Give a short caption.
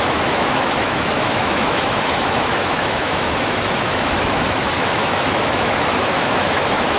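Heavy rain pouring steadily: a dense, even hiss of falling drops with no change in strength.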